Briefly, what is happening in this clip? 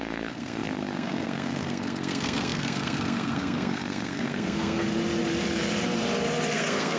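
Gasoline golf cart engine running steadily.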